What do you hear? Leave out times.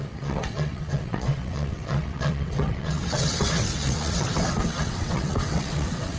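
Carriages of a steam-hauled train rolling past, wheels knocking and clattering over the rail joints with a low rumble.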